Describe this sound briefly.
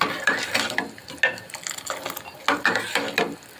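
A steel ladle stirring tea in an aluminium pot, clinking and scraping against the metal sides, with the liquid sloshing.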